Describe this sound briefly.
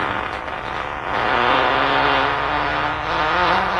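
A long drawn-out fart.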